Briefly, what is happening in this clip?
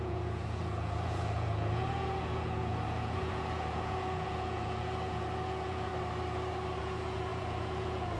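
Heavy diesel machinery of a log loader and CSI DL 4400 slasher saw running steadily: a continuous engine drone with a steady high hydraulic whine that wavers slightly in pitch now and then.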